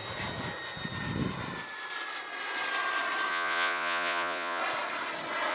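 Radio-controlled model jet's gas turbine engine whining in flight: a steady high whine that slowly drops in pitch, over a rushing hiss. Wind buffets the microphone with a low rumble for the first couple of seconds.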